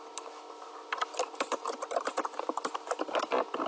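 Typing on a computer keyboard: a quick run of key clicks starting about a second in, over a faint steady hum.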